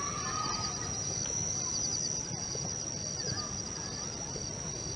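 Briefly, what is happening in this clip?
Wild forest ambience.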